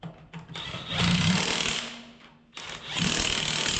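Cordless impact wrench running on the wheel nuts of a tractor's rear wheel, refitting the wheel. It runs in two bursts of just under a second each, about a second in and about three seconds in, with a few short blips before the first.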